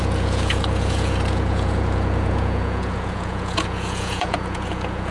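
An engine idling steadily, easing a little about two and a half seconds in. A sharp click about four seconds in, with fainter clicks around it, as plastic tube sections of the pool-float motor's shaft are handled and fitted together.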